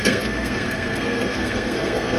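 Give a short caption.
Compact Showtime countertop rotisserie oven running, its motor humming steadily as the spit turns a whole chicken.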